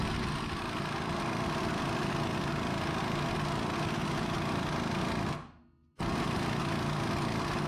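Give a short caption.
A series of short metallic knocks and clicks.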